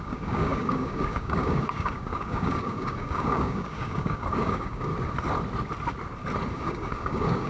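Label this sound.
kayak paddle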